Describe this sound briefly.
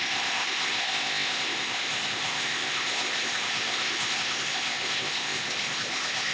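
Sawmill band saw running with a steady hum.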